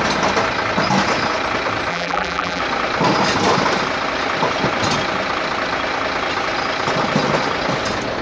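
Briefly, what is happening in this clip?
Heavy diesel engines of recovery vehicles running steadily, with scattered sharp metal clanks and knocks from work on a burned-out truck.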